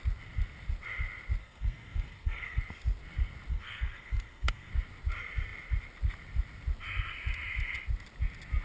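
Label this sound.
breathing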